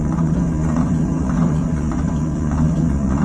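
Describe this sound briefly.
Home hemodialysis equipment running.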